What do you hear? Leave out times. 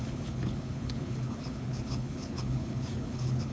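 Fountain pen nib scratching faintly across paper in many short strokes and ticks as it writes, over a steady low hum.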